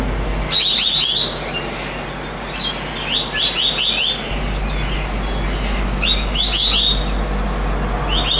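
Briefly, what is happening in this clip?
Rainbow lorikeets calling.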